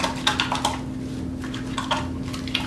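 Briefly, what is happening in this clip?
Soapy hands rubbing and lathering a bar of soap under a thin stream of tap water at a bathroom sink: irregular wet squelching and splashing.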